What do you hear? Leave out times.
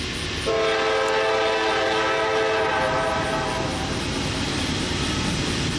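Norfolk Southern freight train's diesel locomotives approaching, the engine rumble and rail noise growing steadily louder.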